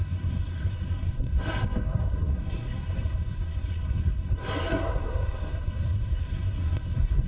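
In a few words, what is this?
locomotive horn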